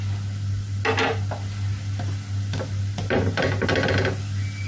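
A spatula scraping and pressing on a rava pizza as it cooks on a nonstick griddle, in two short bouts about a second in and from about three seconds in, over a steady low hum.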